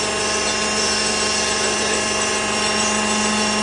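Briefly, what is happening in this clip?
Kapok baling press machinery running with a steady, even-pitched mechanical hum.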